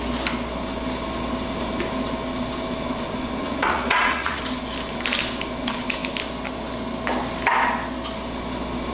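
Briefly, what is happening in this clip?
Table knife and utensils knocking against a ceramic plate and wooden board while cream cheese is spread on a croissant waffle.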